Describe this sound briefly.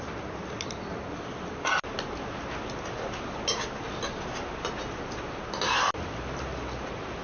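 Metal spoons and a ladle scraping and clinking against cooking pots and metal serving plates as rice and stew are dished out, in scattered short strokes with quiet gaps between.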